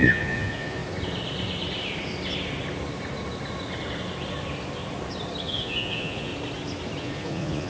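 Small songbirds chirping and trilling in a reedbed, with a busy spell of calls over the first few seconds and another burst about six seconds in. A short low thump sounds just after the start.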